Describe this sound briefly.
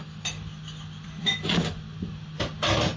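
Potatoes being peeled and cut with a knife on a cutting board: irregular scrapes, taps and knocks of the blade, with peeled pieces dropped into a plastic bowl, over a steady low hum.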